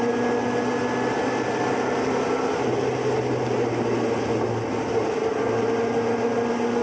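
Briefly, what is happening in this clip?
Motorcycle engine running steadily at highway cruising speed, with wind and road noise; its pitch drifts gently up and down with small changes in speed.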